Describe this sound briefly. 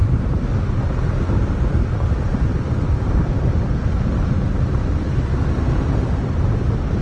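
Steady noise of a vehicle driving along a gravel road, with wind buffeting the camera's microphone.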